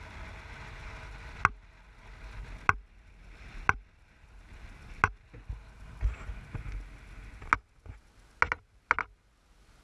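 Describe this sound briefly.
A car driving slowly on a rough road.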